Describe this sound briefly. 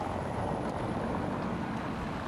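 Steady, even engine rumble over outdoor city street noise.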